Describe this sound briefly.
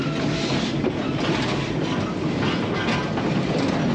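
Glover steam logging locomotive running along the track.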